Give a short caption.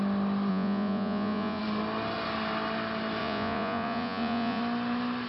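Nissan S15 Silvia engine held at high, nearly steady revs through a burnout.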